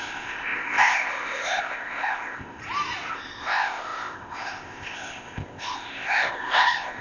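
250-size FPV racing quadcopter's motors whining, the pitch rising and falling in short swells as the throttle is pushed and eased. The loudest swells come about a second in and near the end.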